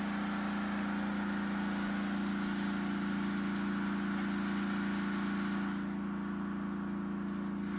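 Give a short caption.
Tank engine running close by.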